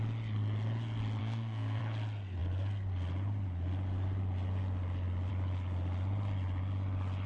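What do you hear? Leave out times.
John Deere 4440's turbocharged six-cylinder diesel running hard under load while pulling a plough. The engine note is loud and steady, and its pitch steps down and back up a few times.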